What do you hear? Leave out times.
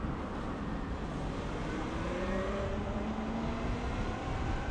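Vehicle noise on the move: a steady rumble of wind and road, with a motor whine that glides up in pitch a few times.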